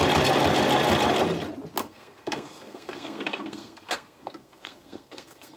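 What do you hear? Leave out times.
Toyota domestic sewing machine running a triple stitch through fabric and strap.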